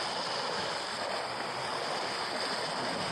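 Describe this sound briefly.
Sea waves washing in on a pebble beach.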